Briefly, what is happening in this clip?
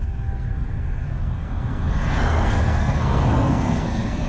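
Steady wind rush on the microphone of a moving bicycle.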